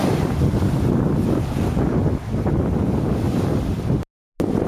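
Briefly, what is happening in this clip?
Wind buffeting the microphone over small waves washing in the shallows.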